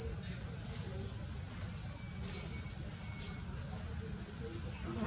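Insects droning in one steady high-pitched tone.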